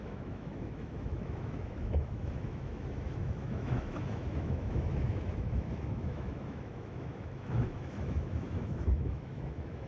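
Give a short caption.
Wind buffeting the microphone over the steady wash of waves against the shore.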